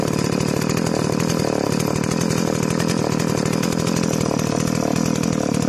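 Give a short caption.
Freshly rebuilt Stihl MS 381 two-stroke chainsaw engine running without bar or chain.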